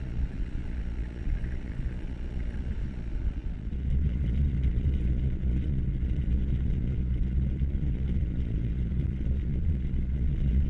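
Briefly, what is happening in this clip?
Wind noise on the microphone of a hang glider in flight.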